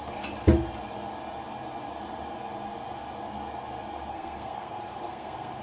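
Toilet cistern hissing steadily as water trickles in through a fill valve turned low, with one dull knock about a second in. The toilet won't flush, which the owner thinks may be because the flapper wasn't closed.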